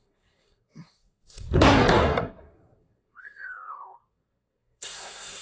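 A sheet of OSB plywood drops flat onto a wooden floor frame with a loud slap about one and a half seconds in. A short falling whistle follows. Near the end a Craftsman circular saw starts cutting through the OSB with a steady, even cutting noise.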